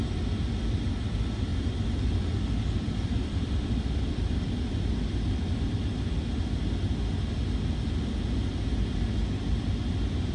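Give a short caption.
Boeing 737-800 cabin noise heard from the front row: a steady rumble and hiss of airflow and engines.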